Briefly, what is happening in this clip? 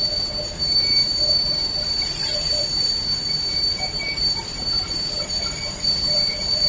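Fibre cement board production machinery running with a steady, high-pitched whine over a constant low noise.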